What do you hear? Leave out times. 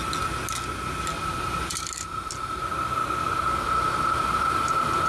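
Sharp plastic clicks and snaps as a yellow trigger-handle adapter is fitted and locked onto an aerosol spray-paint can.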